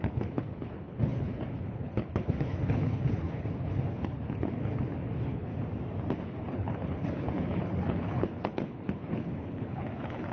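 Aerial fireworks display: a dense, continuous barrage of shell bursts with many sharp bangs at irregular intervals.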